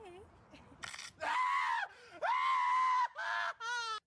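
A young man screaming, as if in pain from a neck cramp: two long, high-pitched held screams, then shorter cries near the end.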